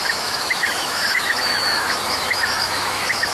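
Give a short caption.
Outdoor bird ambience: many short bird chirps repeating over a steady hiss.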